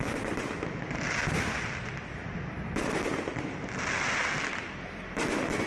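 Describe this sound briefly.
Aerial fireworks bursting overhead.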